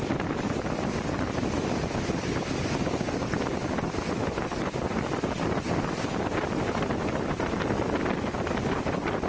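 Wind buffeting the microphone of a boat under way: a steady, loud, low rumbling noise without breaks.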